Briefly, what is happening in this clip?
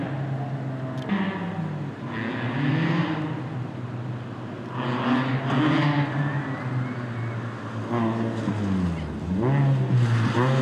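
Peugeot 206 RC rally car's 2.0-litre four-cylinder engine driven hard on a tarmac stage, the revs climbing and dropping again and again with gear changes and braking.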